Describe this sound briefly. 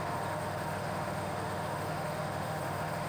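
Indesit front-loading washing machine on its spin cycle, the drum spinning at a constant speed: a steady, loud hum with a high whine over it, unchanging throughout.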